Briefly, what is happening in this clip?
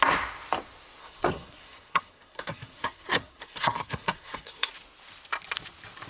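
Hammer blows on old weathered boards, coming in quick runs with pauses between, as nails are knocked and pried out of the wood with a claw hammer.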